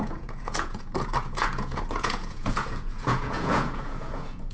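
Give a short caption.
Hockey card packs being torn open, their wrappers crinkling, among irregular clicks and rustles of the cardboard retail box and cards being handled.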